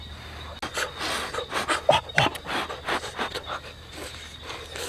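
Close-up eating noises of people feeding on cooked snake meat: irregular wet slurping, sucking and lip-smacking with short huffing breaths.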